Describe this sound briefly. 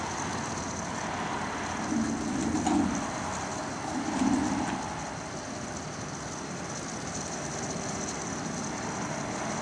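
A motor running steadily.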